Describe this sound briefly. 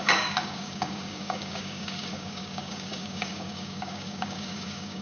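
Mushrooms and garlic sizzling as they sauté in butter in a pan, stirred with a utensil.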